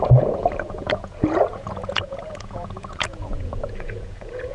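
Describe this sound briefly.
Underwater sound picked up through an action camera's waterproof housing: water sloshing and bubbling around it.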